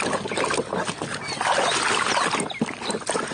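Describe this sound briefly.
Muddy water sloshing and splashing in a plastic tub as a hand scrubs and swishes a plastic toy bus through it, with many small splashes and drips.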